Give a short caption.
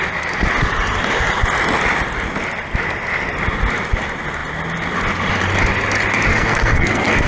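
Inline skate wheels rolling over rough asphalt: a steady whir with frequent irregular knocks and rattles from cracks and bumps in the road.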